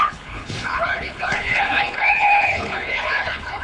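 Voices shouting and calling out during play on a football ground, with one long, high, held shout a little past the middle.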